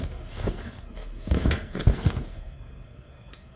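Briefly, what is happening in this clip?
Hands working a taped box open: scattered rustling, scraping and tearing.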